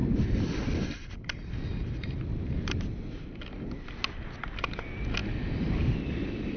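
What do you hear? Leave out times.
Wind buffeting the microphone of a camera carried on a paraglider in flight: a loud, steady low rumble that swells and dips.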